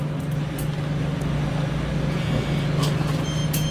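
Street noise dominated by a steady low hum like a running vehicle engine, with a short high-pitched beep about three and a half seconds in.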